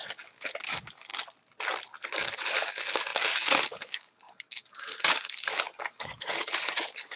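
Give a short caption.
Paper and plastic packaging crinkling and tearing as a small package is unwrapped by hand. The rustling comes and goes irregularly.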